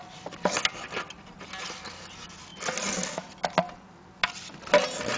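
Handling noise of an old bowl-back mandolin: irregular clicks and knocks as its wooden body is touched and turned, with two stretches of rubbing, one around the middle and one near the end. A few knocks leave a brief faint ring.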